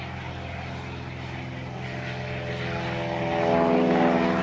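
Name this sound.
airplane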